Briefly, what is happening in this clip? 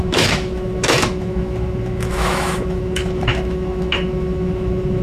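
Scattered clicks and light knocks of condiment dispenser bottles with metal pour spouts being handled and set into a plastic basket.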